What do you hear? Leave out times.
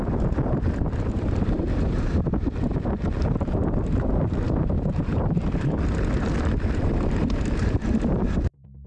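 Wind buffeting the action camera's microphone over a loud, steady rumble and rattle of mountain bike tyres rolling over a loose gravel and stone track.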